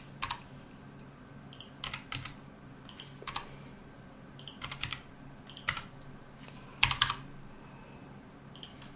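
Computer keyboard keys pressed one at a time at an irregular pace, a dozen or so separate clicks, over a faint steady low hum.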